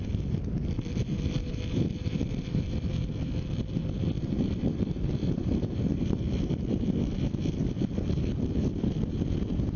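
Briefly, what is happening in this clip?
Heavy wind buffeting on a helmet-mounted GoPro's microphone at road speed on a motorcycle, a steady low rumble of noise.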